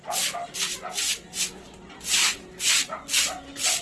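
Rhythmic scrubbing strokes of a dog being washed by hand, about three strokes a second, with one longer stroke about halfway through.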